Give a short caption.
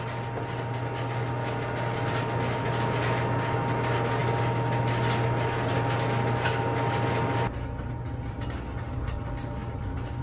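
Steady hum of a telephone switching equipment room.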